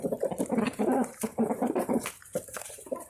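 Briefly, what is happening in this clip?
A flock of chickens clucking as they feed at a trough: many short, overlapping clucks in quick succession.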